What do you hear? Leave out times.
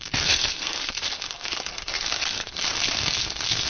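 Clear plastic Lego parts bags crinkling as they are handled and torn open, with the small bricks inside rattling and spilling out onto the table.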